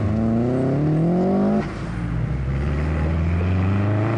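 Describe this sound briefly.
Modified cars accelerating hard away one after another. The engines rev up with climbing pitch several times, and the pitch drops sharply at each gear change.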